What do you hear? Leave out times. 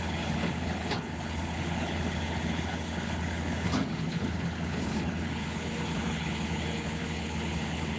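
Bobcat S300 skid steer's diesel engine running steadily at working throttle.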